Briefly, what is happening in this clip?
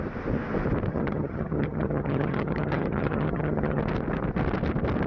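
Steady rushing wind noise on the microphone from a vehicle driving at speed, with road and engine noise underneath.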